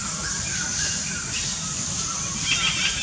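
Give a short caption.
Outdoor forest ambience of birds chirping over and over, with a few thin whistled notes and two quick rattling trills later on. A faint low rumble comes and goes underneath.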